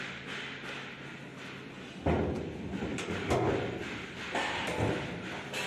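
A few thuds and knocks from a steel lab-table cabinet being handled, the loudest a little over two seconds in, the rest spread through the next few seconds.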